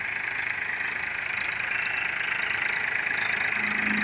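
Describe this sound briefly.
Powertrac tractor pulling a disc harrow, its engine running steadily as it drives past.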